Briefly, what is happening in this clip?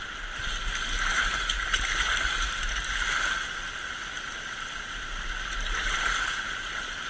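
Shallow creek water running steadily over flat shale rock.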